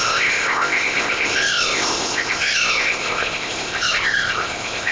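Evening forest chorus: many birds calling in repeated short, falling chirps over a steady hiss. Bats are flying out at the same time, but their calls cannot be picked out among the birds at normal speed.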